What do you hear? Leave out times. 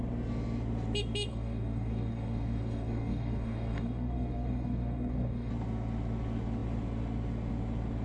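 Komatsu PC16 mini excavator's diesel engine running steadily.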